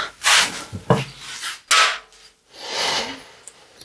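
A person moving about and handling things at a workbench: a few soft knocks and one sharp click in the first two seconds, then a short rubbing noise about three seconds in.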